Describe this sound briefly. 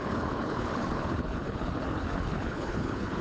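Go-kart engine running hard from onboard the kart, its pitch rising and falling as the kart speeds up and slows for corners.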